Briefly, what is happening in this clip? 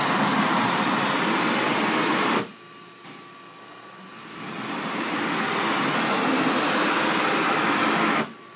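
Spray nozzle hissing as mist is blasted onto air-conditioning condenser coils, in two long bursts that cut off suddenly.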